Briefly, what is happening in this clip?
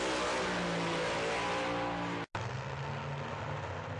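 Drag-racing car engines running loud.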